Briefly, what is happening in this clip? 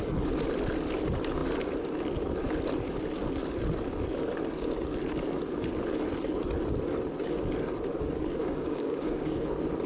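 Steady rushing and rumbling of wind over the microphone and tyres rolling while riding along.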